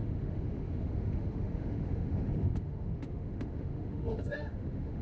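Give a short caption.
Steady low rumble of a car heard from inside the cabin.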